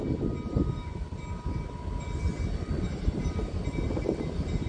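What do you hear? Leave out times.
Diesel locomotive and rail cars rumbling along the track with wheel clatter.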